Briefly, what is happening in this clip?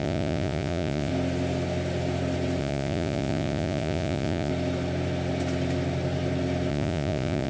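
Wood lathe running steadily at a slow speed, with a bowl turning on it: an even motor hum of several steady tones and a faint regular pulse.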